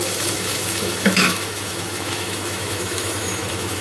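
Oil sizzling steadily in an aluminium kadai on a gas stove, with a metal spatula stirring. The spatula gives one short clatter against the pan about one and a half seconds in.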